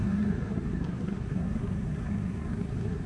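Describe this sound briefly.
Small boat's outboard motor running under way, its engine speed stepping up and down several times.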